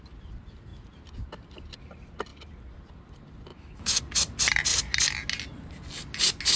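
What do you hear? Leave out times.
Hand ratchet wrench clicking as a nut is run down onto a cable terminal on an outboard starter.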